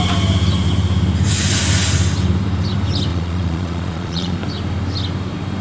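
Talent 2 electric multiple unit braking to a stop, its electric drive giving a low steady hum that slowly fades. A short burst of air hiss comes about one and a half seconds in. Birds chirp in the second half.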